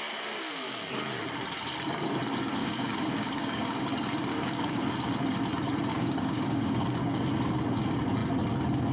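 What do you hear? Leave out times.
Pro Stock drag car's naturally aspirated V8 running at a loud, steady idle.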